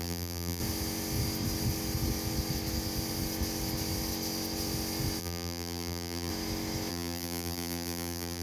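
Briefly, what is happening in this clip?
Compressed-air spray gun hissing steadily as a finish coat is sprayed onto a wooden headboard, over a steady machine hum.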